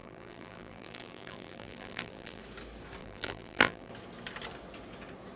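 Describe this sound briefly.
Irregular clicks and light knocks from hands handling wires and plastic parts inside an opened wireless speaker's casing.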